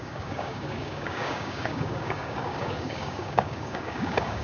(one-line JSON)
{"title": "Boys tombstoning off Portland Bill", "date": "2010-09-21 11:41:00", "latitude": "50.52", "longitude": "-2.45", "timezone": "Europe/Berlin"}